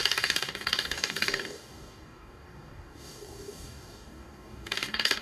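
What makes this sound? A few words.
phone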